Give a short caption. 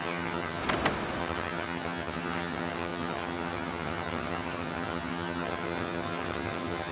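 Semi-automatic terminal crimping machine running with a steady noise.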